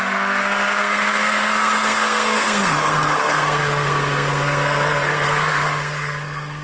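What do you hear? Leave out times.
Suzuki Swift rally car engine working hard through tyre chicanes, its pitch climbing and dropping again and again with gear changes and throttle lifts.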